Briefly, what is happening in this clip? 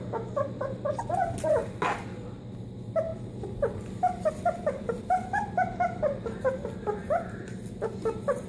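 Australian Shepherd puppy whining.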